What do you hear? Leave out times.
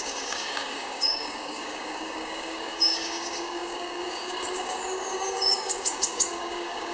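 Small birds calling.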